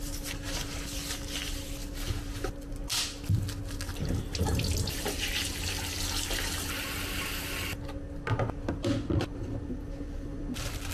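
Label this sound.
water tap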